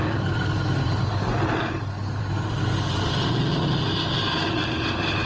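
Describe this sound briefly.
Wood lathe motor running with a steady hum while a hand-held chisel cuts into the spinning wooden blank.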